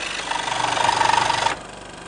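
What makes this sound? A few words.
scroll saw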